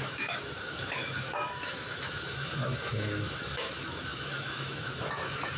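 A metal spoon scraping and clinking against a steel bowl and an aluminium wok as raw prawns are tipped into the pan, with several sharp clinks over a low, steady sizzle from the hot sauce.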